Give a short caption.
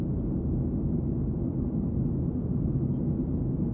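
Steady low roar of a passenger jet's cabin in flight: engine and airflow noise heard from inside, at the window.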